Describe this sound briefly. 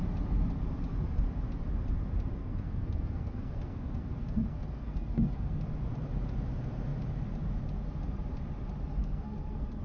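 Road noise inside a moving car.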